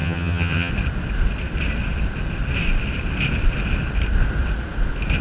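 Wind buffeting the microphone, with a steady high-pitched hiss in the background that swells briefly several times.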